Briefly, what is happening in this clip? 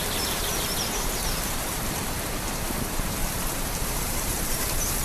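Nature ambience.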